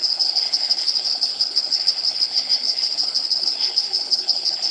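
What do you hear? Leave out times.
Insect chorus: a steady, high, rapidly pulsing buzz, with a few faint clicks along the way.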